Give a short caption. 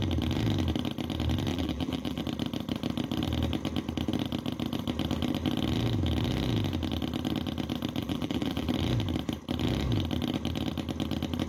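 Microcosm R28 45-degree V-twin 4.3 cc petrol model engine starting with the choke off.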